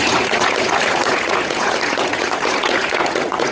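Audience applauding, a dense run of many hand claps that dies away at the very end.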